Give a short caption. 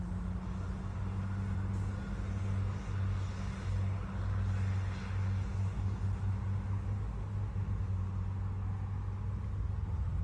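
Heavy diesel engine of earthmoving machinery, a bulldozer or dump truck, running steadily with a low, even hum.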